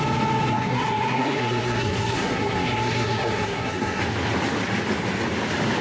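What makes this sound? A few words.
freight train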